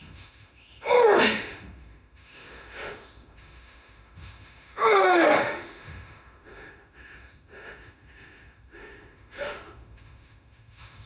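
A man's loud, strained vocal groans while front squatting a heavy barbell: two big ones, about a second in and about five seconds in, each falling in pitch. Shorter, quieter gasps and breaths come in between.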